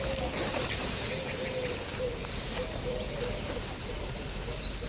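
Birds calling: quick runs of short high chirps at the start and again near the end, over a lower wavering call.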